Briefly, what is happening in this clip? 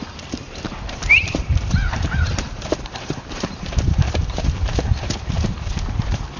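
American Saddlebred gelding trotting on arena dirt, a quick steady run of hoofbeats.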